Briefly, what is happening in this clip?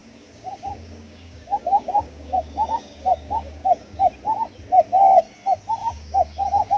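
Quail calling.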